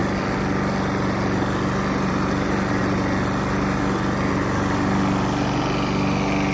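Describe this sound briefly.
Petrol walk-behind lawn mower running at a steady, even speed while mowing grass.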